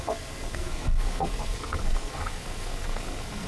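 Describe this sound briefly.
Kayak paddling.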